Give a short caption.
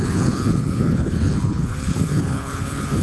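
Electric motor and pusher propeller of a foam RC MiG-29 jet running, its whine rising and falling again and again with the throttle.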